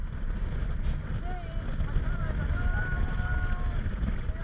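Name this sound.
boat wind noise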